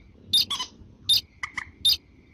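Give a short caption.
Looped bird-lure recording of rail calls, sintar mixed with mandar.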